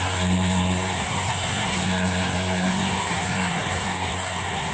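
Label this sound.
combine harvester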